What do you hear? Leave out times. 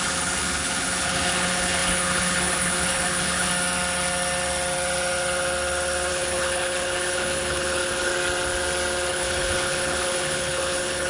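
Roban EC145 800-size scale RC helicopter running with its main and tail rotors spinning as it lifts off the grass into a low hover.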